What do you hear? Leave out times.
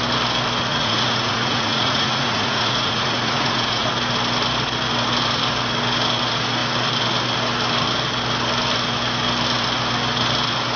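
Film projector running: a steady mechanical whir with a constant low hum and a high whine, unchanging throughout.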